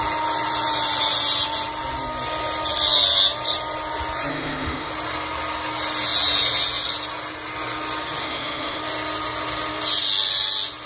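A cordless cut-off tool (compact grinder) starts up and runs at speed with a steady whine, hissing sharply several times as the disc cuts into the steel fence wire. It winds down just before the end.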